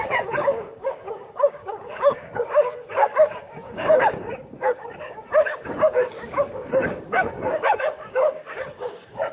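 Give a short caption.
Many dogs barking at once, short barks overlapping densely with no break.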